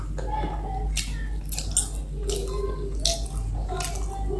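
Soft chewing and mouth clicks of people eating steamed momos, a few small separate clicks over a low steady room hum.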